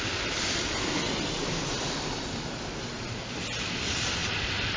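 Steady wash of sea surf on a shingle beach, with wind in the background.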